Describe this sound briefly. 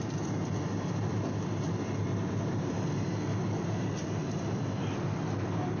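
Holmatro hydraulic rescue-tool power unit running steadily, powering the extrication tools, with a dense background of engine and traffic noise.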